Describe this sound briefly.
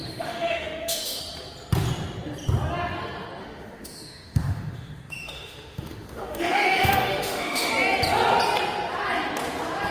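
Volleyball play in a large gym hall.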